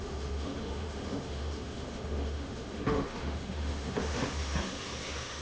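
Kitchen tap running into a sink, a steady splashing hiss that turns brighter a little past halfway, with two short knocks before that.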